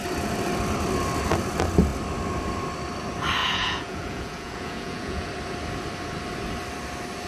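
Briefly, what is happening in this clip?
Gas furnace running.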